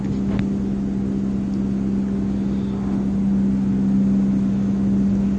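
A steady low hum at one unchanging pitch, like an appliance motor running, with a single faint click about half a second in.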